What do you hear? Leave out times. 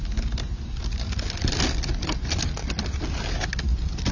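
Irregular crackling and rustling clicks over a steady low rumble.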